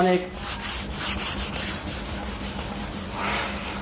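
A steady, scratchy hiss of noise with a faint low hum, after the tail of a spoken word at the start.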